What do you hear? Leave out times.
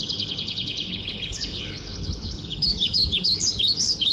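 A songbird singing.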